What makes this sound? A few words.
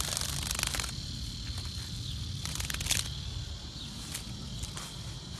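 handling noise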